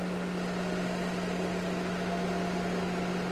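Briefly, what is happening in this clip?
Thunder Laser BOLT RF CO2 laser engraver running through an engrave on cast acrylic.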